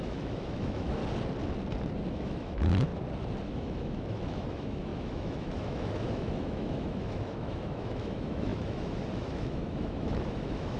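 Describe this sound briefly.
Steady rush of airflow over the onboard camera's microphone on a Raptor RC glider in flight.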